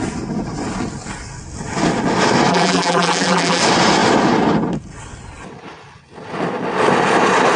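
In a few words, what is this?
firework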